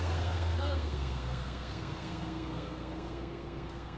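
A motor vehicle going by on the road: a deep rumble that dies away about a second in, leaving a fainter, steady drone.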